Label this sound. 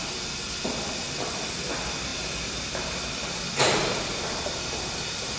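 room ambience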